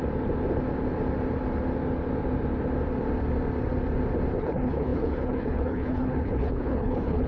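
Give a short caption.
2021 Honda Monkey's 125cc air-cooled single-cylinder engine running at a steady speed under way, its pitch holding even.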